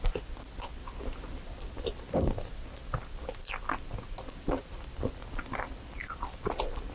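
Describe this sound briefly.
A person chewing and eating dark chocolate cake, with many short, irregular mouth clicks and smacks.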